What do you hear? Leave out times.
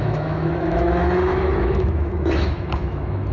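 A car passing by.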